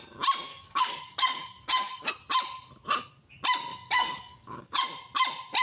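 Small puppy barking at a snake in front of it: a rapid series of short, high-pitched barks, about two a second, with a brief pause about halfway through.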